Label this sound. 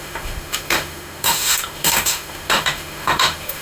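spoon and pot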